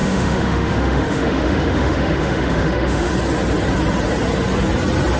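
Steady hum and noise of running factory machinery, with a constant low drone and no distinct knocks or strokes.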